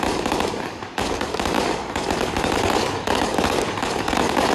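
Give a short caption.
Dense, continuous crackling and popping of fireworks and firecrackers, with aerial shells bursting overhead.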